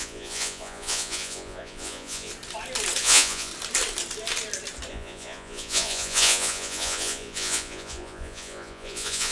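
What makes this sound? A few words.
card pack wrapper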